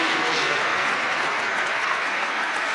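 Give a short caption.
Large stadium crowd applauding steadily, a dense wash of clapping.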